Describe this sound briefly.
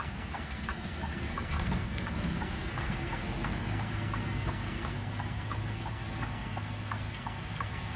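Vehicle engine running low as the vehicle drives slowly along a wet, muddy track.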